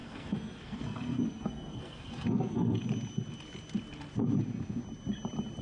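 Microphone being handled and repositioned on its stand, heard through the PA: irregular knocks and rubbing rumbles. The heaviest come about two seconds in and again about four seconds in.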